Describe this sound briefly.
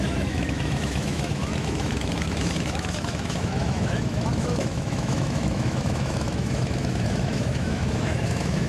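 Cruiser and touring motorcycle engines rumbling steadily as bikes ride slowly past through a crowded street, under the chatter of a large crowd.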